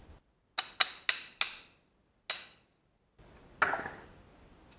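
Five sharp metallic clinks, each ringing briefly, from small steel handle screws being handled. Near four seconds, a steel tool knocks and scrapes in the screw hole of the bare knife tang held in a vise.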